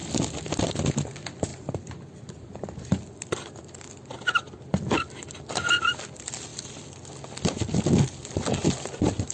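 Camera on a pole scraping and knocking over gritty, sand-covered wooden ceiling boards in an old house's roof space, with the rustle of loose grit being pushed around. A few short high squeaks come about halfway through.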